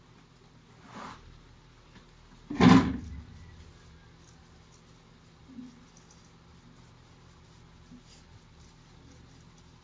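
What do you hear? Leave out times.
Small brush scratching and ticking over a laptop's cooling fan and heatsink to loosen packed dust.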